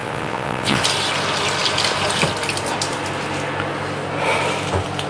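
Water heating in a shallow non-stick pan on the stove, beginning to simmer: a soft hiss with many small ticks and pops from forming bubbles, over a faint steady hum.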